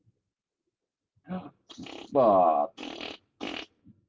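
A person's sounds, starting about one and a half seconds in: short breathy bursts around one loud, buzzy noise that falls in pitch, near the middle.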